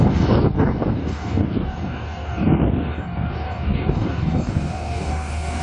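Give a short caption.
Kintetsu 50000 series 'Shimakaze' electric express train approaching and passing, its wheels clattering over rail joints and points in repeated knocks.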